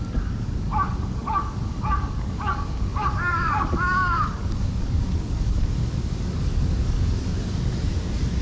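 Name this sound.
animal call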